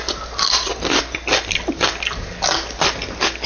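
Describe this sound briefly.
Close-miked chewing of a raw celery stick dipped in a creamy dip.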